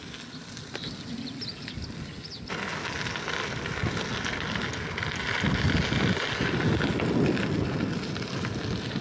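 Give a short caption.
Tandem bicycle tyres crackling along a gravel path.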